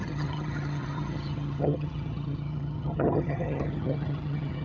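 Motorcycle engine running at a steady cruising speed while riding, with road and wind noise. Two short louder bumps come about two and three seconds in.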